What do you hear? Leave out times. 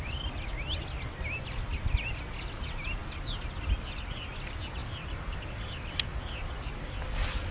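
Small birds chirping over a steady low rumble of wind, outdoors at a pond.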